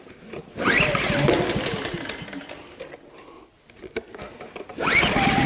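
Yamaha MZ80 four-stroke engine of a 2000-watt suitcase generator, choked, being pull-started by its recoil starter, each pull a rising whir. The first pull about half a second in turns it over without catching. On the second pull, about four and a half seconds in, it fires and keeps running, getting louder near the end.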